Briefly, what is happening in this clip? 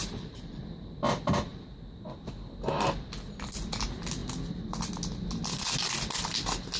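Foil booster-pack wrapper crinkling and tearing as it is opened.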